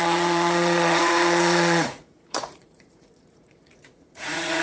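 Electric immersion blender running in two bursts, pureeing cooked pumpkin chunks in a stainless steel pot: a steady motor hum for about two seconds, then again near the end. A single sharp knock comes between the bursts.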